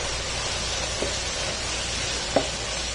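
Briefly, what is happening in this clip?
Minced beef sizzling as it fries in a non-stick pan while tomato paste is stirred in with a wooden spatula.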